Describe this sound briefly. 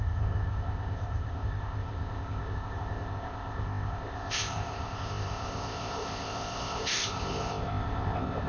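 SRT QSY-class diesel-electric locomotive running at slow speed as it hauls a passenger train into the station.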